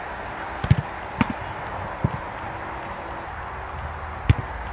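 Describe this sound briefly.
A football being kicked and caught in goalkeeper training: about nine sharp thuds at irregular intervals, some in quick pairs, over a steady background hiss.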